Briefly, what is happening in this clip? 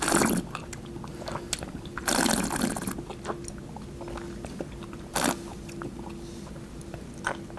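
Mouth sounds of a person sipping and tasting red wine.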